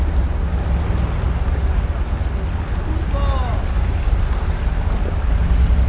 Mogán, Gran Canaria, on a pier